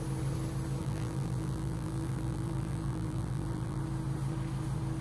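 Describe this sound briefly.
Pressure washer's engine running steadily under load, with an even hiss of water spray from the surface cleaner on concrete.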